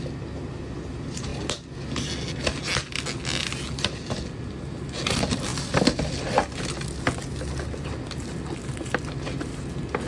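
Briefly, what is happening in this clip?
Crinkling and scraping of an instant ramen cup's plastic and paper packaging as it is handled and its lid is opened, in scattered short crackles over a steady low hum.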